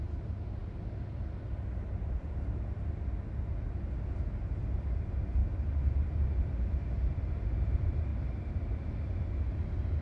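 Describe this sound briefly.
Electric train in an underground metro tunnel.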